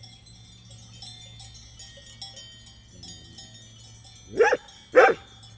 Chem. de la Plaine, Chamonix-Mont-Blanc, France - Chamonix
Chamonix
Ambiance de montagne - panure